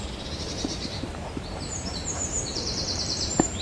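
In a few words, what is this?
songbird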